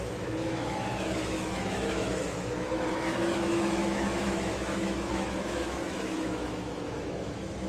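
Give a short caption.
A field of 358 sprint cars racing at full throttle, their small-block V8 engines overlapping as they pass, engine pitches sweeping up and down.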